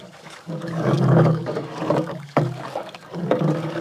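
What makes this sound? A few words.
stirring water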